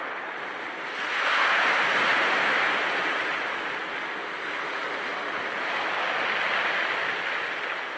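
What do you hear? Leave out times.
Small waves breaking on a pebble beach and drawing back over the stones, tumbling the pebbles in the wash.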